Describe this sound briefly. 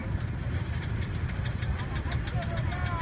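Motorbike traffic: many scooter engines running close by, with a steady low engine and road rumble.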